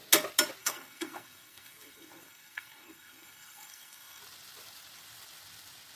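A utensil knocking and scraping in a frying pan of cooked chicken: five or six sharp clinks in the first second and a half, then only a faint steady hiss.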